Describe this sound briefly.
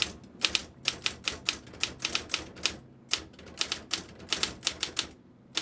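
Sears Best Corrector electric typewriter, a Brother-made type-bar machine from about 1978, being typed on: runs of quick key and type-bar strikes with short pauses between words.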